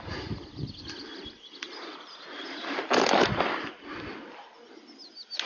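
Footsteps and rustling through wet bog vegetation, in uneven bursts, the loudest a bit after three seconds in.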